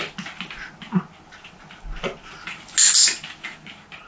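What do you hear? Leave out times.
Light rustling and tapping as a Pomeranian fetches a tissue and hands it over.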